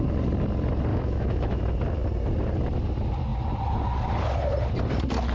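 Yamaha Bolt 950's air-cooled V-twin engine running under wind noise as the motorcycle is ridden. Near the end come several sharp knocks and scrapes as the bike goes down.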